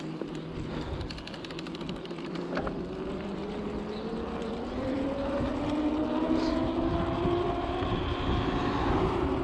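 Mountain bike rolling down a trail: tyre rumble and wind on the microphone, with rapid clicking early and a whine that rises in pitch and grows louder over the second half as the bike picks up speed.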